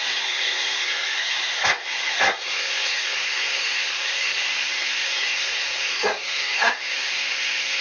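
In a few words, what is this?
blender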